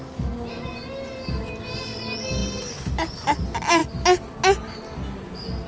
проспект Ломоносова, Костянтинівка, Донецька область, Украина - Лепет ребенка на фоне игры оркестра
Звуки играющего духового оркестра и лепет ребенка
Donetska oblast, Ukraine, 9 June 2019, 16:28